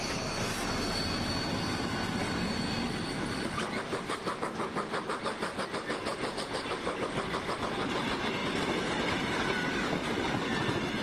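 Heritage railway carriages rolling past, with the continuous rumble of their wheels on the rails. For a few seconds midway the wheels click over rail joints in a quick, even rhythm, about four clicks a second.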